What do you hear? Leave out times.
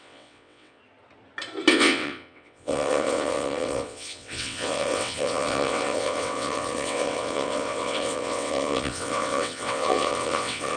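Tap water running steadily into a stainless steel kitchen sink.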